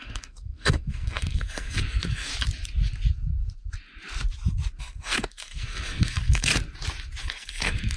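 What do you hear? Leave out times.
A knife slicing and tearing through a cardboard parcel wrapped in packing tape: irregular crackling rips, scrapes and crinkles of tape and cardboard.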